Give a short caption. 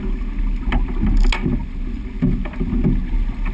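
Rushing wind and water noise on a sailing yacht under way in a stiff breeze.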